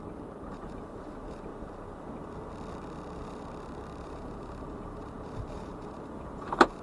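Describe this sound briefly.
Semi truck's diesel engine heard from inside the cab, idling steadily.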